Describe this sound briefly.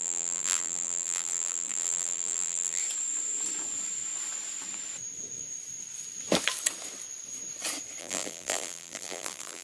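Hands scraping and scooping loose dry soil, clods and small stones into a woven bamboo basket, with a run of sharp clicks and knocks as clods and stones land. A steady high-pitched whine runs through most of it.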